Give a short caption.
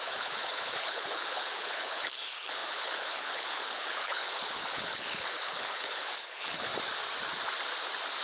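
A shallow river running over stones with a steady rush.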